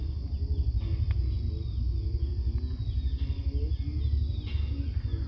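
Paddy-field ambience: a steady high insect drone with many short bird chirps over it, and a low rumble underneath.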